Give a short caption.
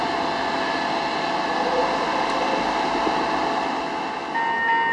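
Hi-rail maintenance truck's engine running steadily.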